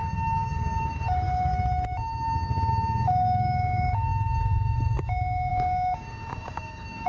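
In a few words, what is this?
crossing siren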